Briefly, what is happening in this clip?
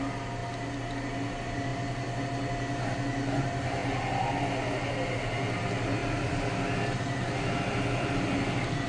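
Anca Fastgrind 5DX CNC tool and cutter grinder running: a steady whirring hum with several held tones.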